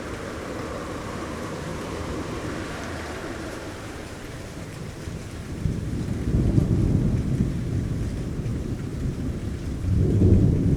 Maribor, Slovenija - Tomšičev drevored at night
A storm is on its way away from the city, still greeting with thunder and rain. Some night riders disturb the late night recording.
Maribor, Slovenia, 10 June